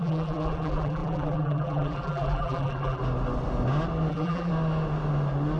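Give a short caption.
Race car engine heard from on board, running hard at a steady pitch for long stretches.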